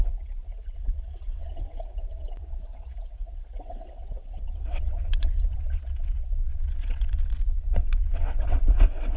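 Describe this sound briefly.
Muffled underwater noise picked up by a camera in a waterproof housing on a speargun: a steady low rumble of water moving over the housing, with scattered clicks and knocks.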